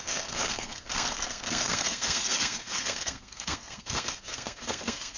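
Plastic packaging crinkling and rustling in irregular crackles as it is handled and opened.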